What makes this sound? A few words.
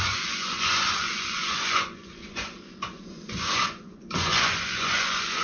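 float on render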